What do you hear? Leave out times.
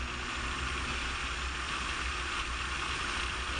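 Driving noise from a car-mounted camera set low on a moving car: heavy wind rumble on the microphone over steady tyre and road hiss, with a faint engine note rising and falling now and then.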